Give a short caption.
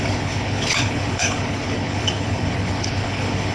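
Metal spoon and fork clinking against a ceramic plate and soup bowl.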